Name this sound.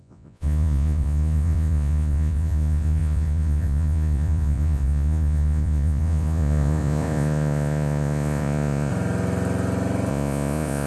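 truck engine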